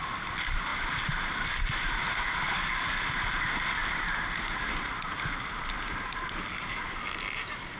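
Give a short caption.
Snowboard sliding and carving over groomed snow: a steady hiss and scrape of the board.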